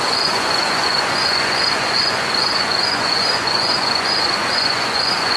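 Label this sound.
cricket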